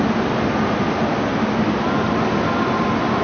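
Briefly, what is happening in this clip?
Indoor swimming pool ambience: a steady, even rushing noise.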